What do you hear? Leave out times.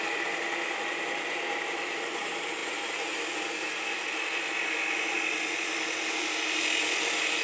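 A power tool running steadily.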